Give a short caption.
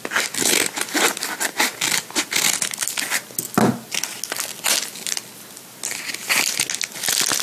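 A mailed package being opened by hand: packaging tearing and crinkling in irregular bursts.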